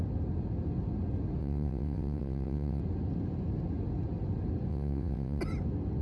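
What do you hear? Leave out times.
Steady cabin roar of an Airbus A320-family jet airliner climbing after take-off, engine and airflow noise heard from a seat over the wing, heavy and low.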